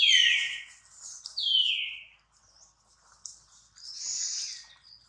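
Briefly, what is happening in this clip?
Baby macaque crying: about four shrill squeals, several sliding down in pitch.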